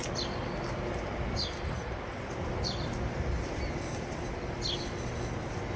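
A small bird giving short, high, falling chirps about every second or so, over a steady low outdoor rumble.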